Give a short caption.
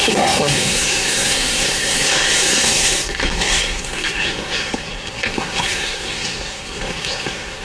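Food sizzling as it fries in an aluminium pot.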